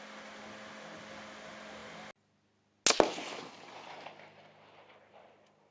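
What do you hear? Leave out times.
One rifle shot from an AR-15 with a 22-inch JP barrel and muzzle brake.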